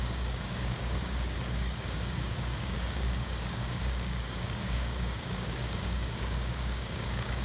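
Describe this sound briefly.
Avro Lancaster's four Rolls-Royce Merlin V12 piston engines running steadily at idle with the aircraft standing still, a deep, even propeller drone.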